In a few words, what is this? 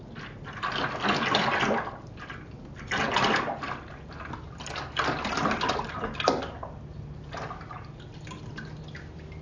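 liquid pouring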